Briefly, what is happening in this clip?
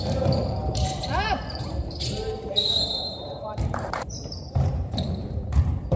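A basketball bouncing on a hardwood gym floor as it is dribbled during a game. Voices from players and spectators echo in the hall.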